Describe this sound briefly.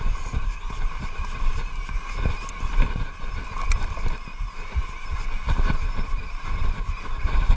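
Mountain bike riding fast down a dirt trail: tyres rumbling over dirt and roots, with the bike knocking and rattling over bumps, under a steady whine.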